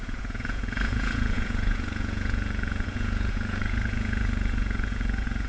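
2002 Honda Foreman 450 ATV's single-cylinder four-stroke engine running steadily as the quad drives through snow, with one short knock about one and a half seconds in.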